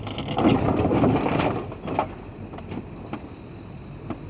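A wrecked car body tipping over and crashing down onto gravel: a loud crunch of metal and gravel lasting about a second, then a few separate clanks as it settles. A steady low engine hum runs underneath.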